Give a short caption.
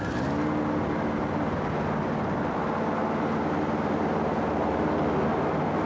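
Airboat engine and propeller running loud.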